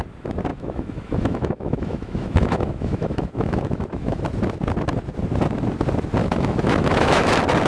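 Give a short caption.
Wind buffeting the camera's microphone.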